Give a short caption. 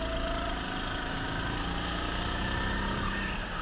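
Onboard sound of a rental go-kart driven at speed: its note climbs in repeated rising glides and drops away again, over a steady rush of wind and road noise.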